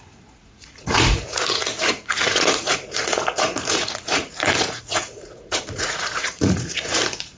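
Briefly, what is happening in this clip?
Pink slime with small beads mixed in, squeezed, stretched and folded by hand: bursts of sticky popping and crackling, broken by two short pauses.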